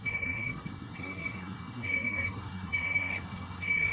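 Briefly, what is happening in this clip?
Tow truck's engine running.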